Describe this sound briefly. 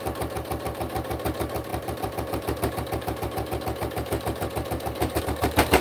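Electric domestic sewing machine stitching steadily through a thick stack of quilted fabric and zipper binding, described right afterwards as a bit thick.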